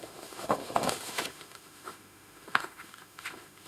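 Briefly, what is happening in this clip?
Hands handling felt and paper craft materials close to the microphone.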